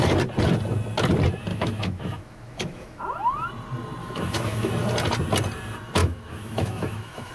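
VCR loading a VHS cassette: a run of plastic and mechanical clicks and clunks, a motor whirring, and a brief rising whine about three seconds in.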